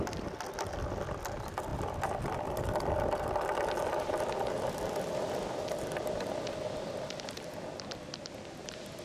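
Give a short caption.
Small balls rolling down a plastic rain-gutter track, a hollow rumble with many clicks and knocks as they bounce along the channel.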